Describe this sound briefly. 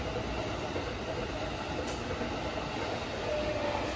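Train running on the rails.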